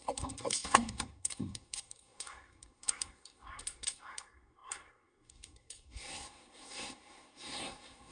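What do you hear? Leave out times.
Handling noises.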